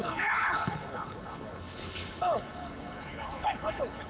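Voices shouting during football play, with a loud shout about half a second in and further calls later on. A single sharp knock of a football being struck comes about a second in.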